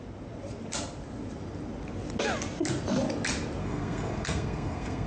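Uno cards being dealt onto a hard tabletop: a handful of sharp, separate card slaps, most of them bunched together about two and a half seconds in.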